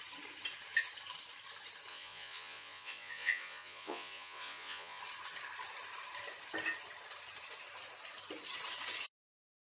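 Wooden spatula stirring and scraping penne in a pan, with repeated clicks and taps against the pan over a steady hiss of the hot sauce, as cornstarch is mixed in to thicken it. The sound cuts out for a moment near the end.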